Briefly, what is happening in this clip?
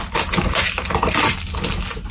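Plastic packaging crinkling and tearing as a small boxed item is unwrapped by hand.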